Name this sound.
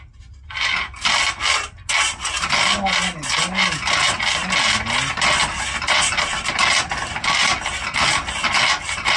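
hand tool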